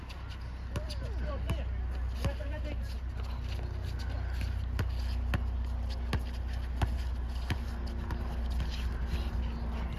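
A basketball being dribbled on an outdoor hard court, a sharp bounce about every three-quarters of a second from about two and a half seconds in, over a steady low rumble and faint voices.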